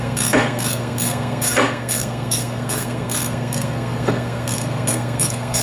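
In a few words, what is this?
ratchet wrench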